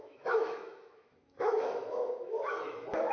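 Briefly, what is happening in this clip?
Kennel dogs barking.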